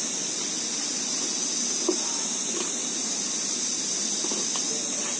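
Steady high-pitched insect chorus, with one sharp click a little over one and a half seconds in and a few fainter knocks as a wooden stingless-bee hive box is handled.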